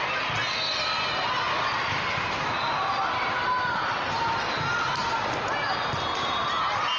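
Indoor volleyball rally: the ball being struck and hitting the court now and then, over constant crowd chatter and shouts in a large hall.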